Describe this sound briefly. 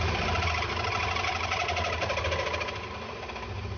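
Power drill running a dull hole saw through a powder-coated panel, starting from a pre-drilled pilot hole.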